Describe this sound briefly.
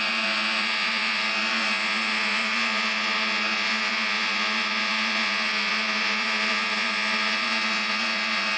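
Red Fin 0.49 cc model two-stroke diesel engine running at speed with a steady buzz, its pitch wavering slightly now and then.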